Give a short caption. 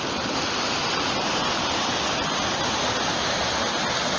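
Mountain creek water rushing over rocks, a steady even rush.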